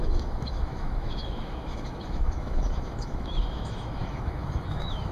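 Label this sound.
horse hooves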